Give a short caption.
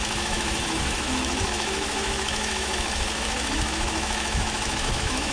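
Nolting Pro longarm quilting machine stitching under IntelliQuilter computer control.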